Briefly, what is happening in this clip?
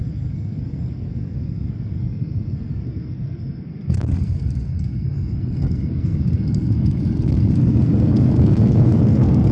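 Jet airliner landing, heard from inside the cabin: a steady engine rumble.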